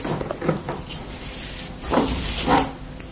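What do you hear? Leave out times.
Small toy cars clicking and knocking against each other and the cardboard box as a child rummages through it, with some rustling; irregular light clacks.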